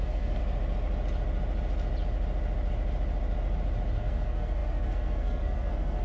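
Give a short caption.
EMD G12 diesel locomotives idling with a steady low rumble.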